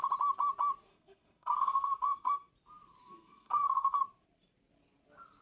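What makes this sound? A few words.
zebra dove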